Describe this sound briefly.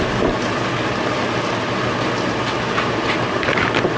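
A knife cutting watermelon on a plastic cutting board.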